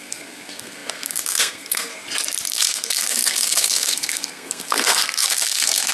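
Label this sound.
plastic wrapper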